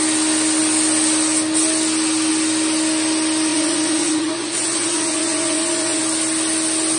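Fuji Mini Mite 4 Platinum four-stage HVLP turbine running with a steady whine while the spray gun hisses air and finish onto paper. The hiss breaks off briefly about two seconds in and again about four and a half seconds in.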